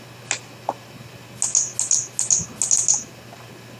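Computer mouse clicking: two single clicks, then a quick run of about a dozen sharp clicks, as vertices of a polygon are placed and a double-click finishes it.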